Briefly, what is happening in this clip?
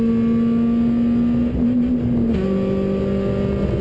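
Citroën Saxo VTS's four-cylinder engine heard from inside the cabin under hard track driving.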